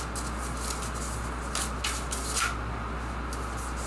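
A deck of tarot cards being shuffled by hand, overhand: soft sliding and flicking of cards against each other, with a few light clicks, the sharpest about two and a half seconds in.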